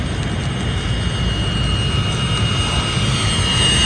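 Twin jet engines of a radio-controlled model A-10 on a slow, low gear-down approach, giving a steady high whine that grows slightly louder as the plane nears.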